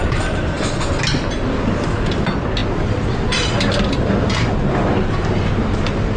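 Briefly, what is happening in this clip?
Airport lounge ambience.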